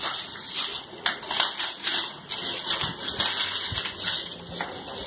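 Hands crumbling and stirring dry feed in a plastic bucket of mealworm bedding: a run of small, irregular crunching and rustling crackles.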